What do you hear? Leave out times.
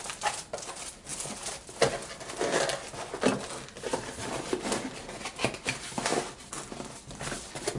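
Plastic and foil bags crinkling and a cardboard box insert rustling and scraping as small packed parts are put back into a cardboard box.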